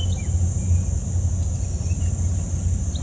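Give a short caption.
Steady high drone of insects such as crickets or cicadas.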